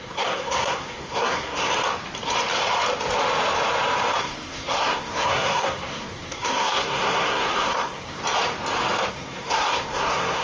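Black rotary-dial telephone being dialled digit after digit: the dial is turned round again and again and whirs back with ticking clicks.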